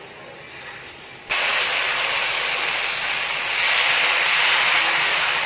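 Dosa batter sizzling on a hot tawa as it is ladled on and spread in circles: a steady hiss that starts suddenly about a second in and swells a little midway. Before it, only faint sounds.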